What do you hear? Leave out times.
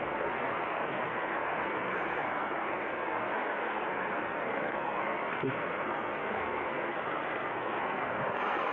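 Shallow mountain stream rushing over stones.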